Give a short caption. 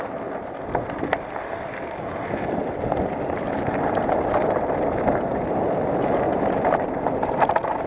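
Mountain bike descending a rough dirt singletrack: a steady rush of tyres over dirt and loose stones, with frequent sharp rattles and knocks as the bike hits bumps.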